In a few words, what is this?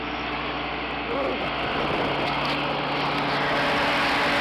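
tractor engine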